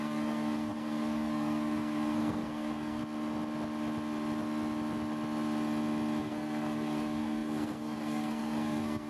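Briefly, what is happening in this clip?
Motorboat engine running steadily at speed while towing, a constant drone, over the rush of water from the wake.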